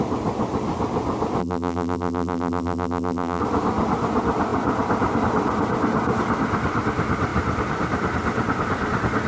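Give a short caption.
Airmaster Industrial ceiling fan running, its spinning blades giving a soft, evenly pulsing whoosh of moving air.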